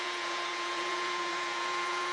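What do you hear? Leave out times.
Plunge router with a quarter-inch straight bit running at full speed, a steady whine as it is pushed along a straight edge cutting a groove in a wooden board.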